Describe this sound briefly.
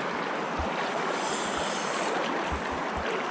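Shallow river water running and rippling over a rocky bed, close to the microphone, with a few soft low bumps.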